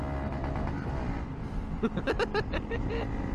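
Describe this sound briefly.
Honda Monkey 125's single-cylinder four-stroke engine running on the move.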